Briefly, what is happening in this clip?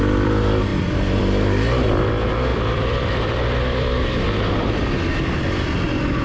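Kawasaki KLX300's single-cylinder four-stroke engine running under way on dirt single track.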